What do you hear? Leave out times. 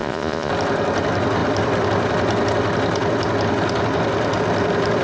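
Janome DC 4030 computerised sewing machine running steadily as it stitches an automatic buttonhole with the buttonhole foot, a continuous motor hum with rapid fine ticking of the needle mechanism.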